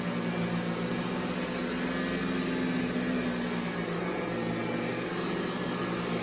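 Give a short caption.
Montgomery Ward SP8804 (a Eureka-built upright) vacuum cleaner running steadily while pushed across carpet, its motor hum wavering slightly in pitch.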